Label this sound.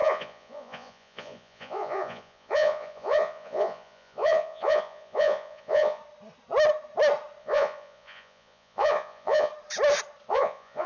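dog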